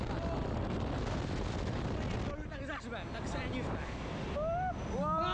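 Loud wind rushing and buffeting over the microphone of a camera carried on a fairground thrill ride as it swings riders high through the air, with riders shouting. Near the end a rider starts a long, rising scream.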